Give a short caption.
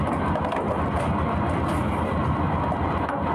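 Steady, loud drone of a ship's engine machinery with a fast, even throb, unchanging throughout.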